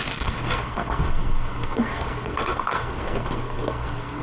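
Packaging of a boxed action figure being handled: a few scattered clicks and rustles of plastic and cardboard.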